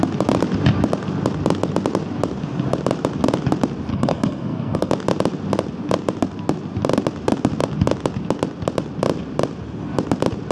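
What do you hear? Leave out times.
Aerial firework shells bursting in a dense finale barrage.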